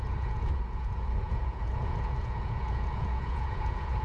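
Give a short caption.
Wind rushing over the microphone and tyres rolling on asphalt as a bicycle rides along at speed, with a steady whine throughout.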